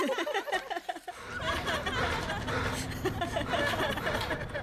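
People giggling and laughing, with unclear voices, over a low rumble that comes in about a second in.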